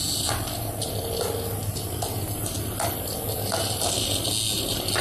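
Small battery-operated vibrating bug toy buzzing faintly as it scoots around a wooden tray, with a scattering of light clicks and taps as it knocks against the tray and a cat's paw bats at it.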